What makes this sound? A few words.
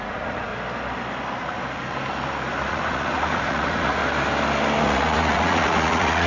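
car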